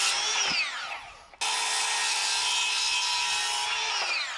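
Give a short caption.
Ryobi circular saw cutting a wooden board in runs, its motor whining over the rasp of the blade in the wood. The whine falls each time the trigger is let go.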